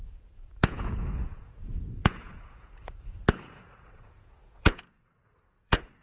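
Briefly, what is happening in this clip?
Shotgun shots.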